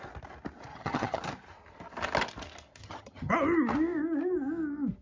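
Cardboard box and plastic packaging tray being handled, with rustling and sharp clicks and scrapes. About three seconds in, a loud wavering pitched whine-like vocal sound lasts under two seconds and cuts off abruptly.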